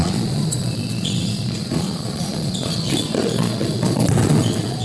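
A basketball bouncing on a concrete court, with one loud thud about four seconds in, over a steady low hum.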